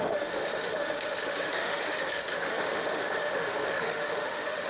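Longboard wheels rolling over asphalt, a steady rumble, with a few light clicks and rattles from about one to two and a half seconds in.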